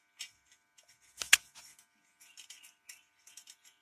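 Fingers rubbing grease over a stainless steel plate: faint scraping with light taps and clicks, and one sharp knock about one and a half seconds in.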